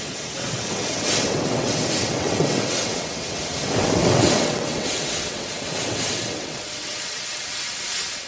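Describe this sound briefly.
Stage fog machine spraying with a loud, steady hiss that starts suddenly.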